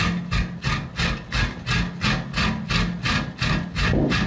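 Fresh coconut meat grated by hand on a stainless-steel box grater standing in a metal bowl: even rasping strokes, about three a second.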